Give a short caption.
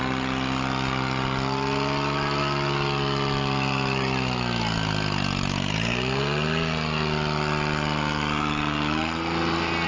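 New Holland 3630 tractor's three-cylinder diesel engine labouring under a heavy pulling load, its revs sagging and recovering again and again as it drags through soft ploughed soil.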